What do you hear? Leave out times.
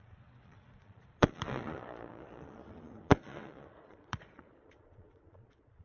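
500-gram consumer firework cakes firing.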